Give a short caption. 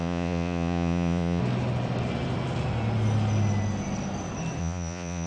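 Detroit Diesel 6V92TA two-stroke V6 diesel of a 1994 New Flyer D40 bus, heard from inside the cabin, pulling away and accelerating.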